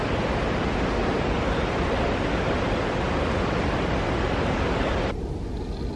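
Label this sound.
ambient noise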